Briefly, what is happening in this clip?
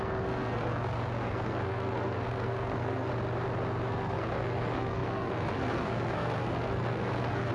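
Car driving at highway speed, heard from inside the cabin: a loud, steady drone of engine hum and road noise.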